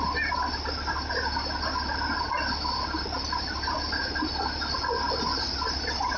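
Tractor-driven paddy thresher running steadily under load as rice sheaves are fed in: a constant low hum with steady high-pitched whines over it. A few short high chirps sound over the machine, one near the end.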